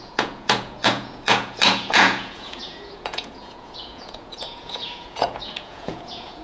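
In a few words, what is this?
hammer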